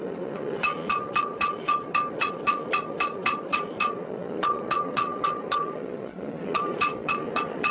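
Hand hammer striking red-hot 4140 steel on an anvil: three runs of quick blows, about four a second, each with a bright metallic ring, separated by short pauses.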